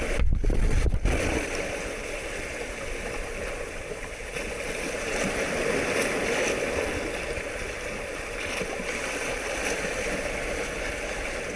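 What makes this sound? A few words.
waves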